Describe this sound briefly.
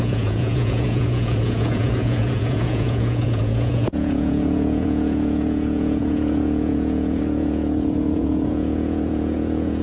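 Small go-kart engine running hard on a dirt trail, its note held fairly steady.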